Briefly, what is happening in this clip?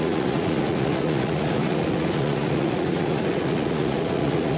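Claas Jaguar self-propelled forage harvester running under load while chopping corn silage: a steady, loud machine drone over a dense rushing noise of crop being chopped and blown.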